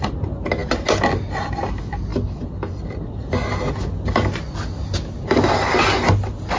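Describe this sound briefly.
PVC-sheathed three-core-and-earth cable being pushed and pulled through plastic dry-lining back boxes: rubbing and scraping with irregular clicks and knocks.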